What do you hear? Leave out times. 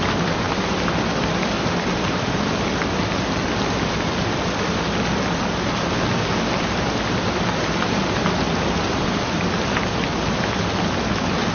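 Steady rain on a hard surface, an even hiss of drops throughout, with a low steady tone beneath it from a binaural-beat and isochronic-tone track.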